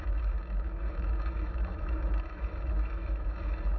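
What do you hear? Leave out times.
Wind rushing over an action camera's microphone on a moving fixed-gear bicycle, mixed with road and tyre noise: a loud, steady low rumble.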